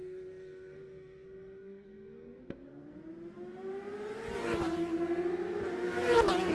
Jacksons Ln, Scarborough, UK - olivers mount road racing ... 2021 ...
bob smith spring cup ... 600cc group B practice ... luhd pm-01 mics to zoom h5 ...